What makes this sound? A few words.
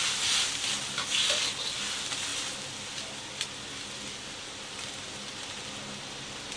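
wok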